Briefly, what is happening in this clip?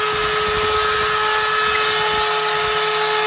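Homemade CNC router's spindle motor whining steadily while its bit engraves an MDF board.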